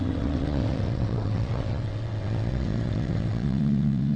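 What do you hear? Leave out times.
Motorcycle engine running steadily at cruising speed, heard from the bike itself.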